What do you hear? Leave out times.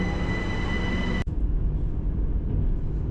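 A passenger train moving along a platform, with a steady high whine and a motor tone rising in pitch as it picks up speed.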